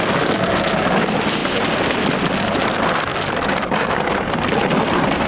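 Cattle feed cubes pouring from a bag into a plastic feed trough: a steady, dense patter of pellets striking the plastic and each other.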